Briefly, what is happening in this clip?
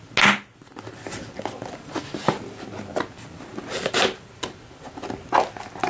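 Snap-clip latches of a small hard plastic case clicking open.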